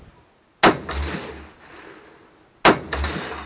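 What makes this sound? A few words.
rifle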